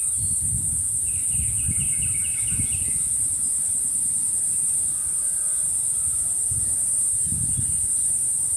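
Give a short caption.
Steady high-pitched drone of insects, with low gusts of wind on the microphone.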